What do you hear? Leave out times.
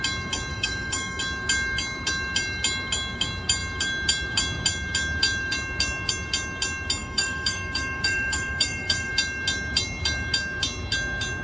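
First-generation WCH mechanical crossing bell ringing with steady, rapid, evenly spaced strokes, over the low rumble of freight tank cars and hoppers rolling through the grade crossing.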